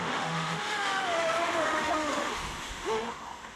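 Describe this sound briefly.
Electric RC jet boat on a 6S battery running fast across the water: a high motor whine over water hiss.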